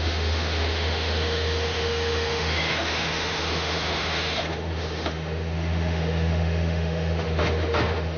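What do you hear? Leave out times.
Bobcat S300 skid steer's diesel engine running steadily under load while its hydraulic grapple saw cuts through a log.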